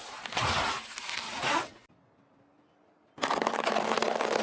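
A car tyre rolls slowly onto and over a football, with about two seconds of noisy pressing and crackling. After a short lull, the tyre crushes a row of dry rusk biscuits, a dense run of crunching and cracking.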